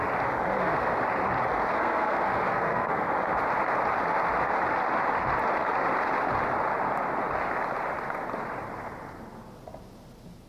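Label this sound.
applause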